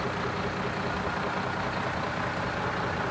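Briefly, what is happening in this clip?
Volvo FM450 tractor unit's 13-litre six-cylinder diesel engine idling steadily.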